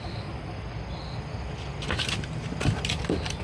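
Split pieces of firewood knocking against each other and the chopping block as they are handled: four or five sharp wooden knocks in the second half, the loudest near the end.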